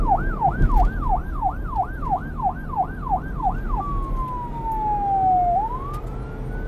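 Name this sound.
police siren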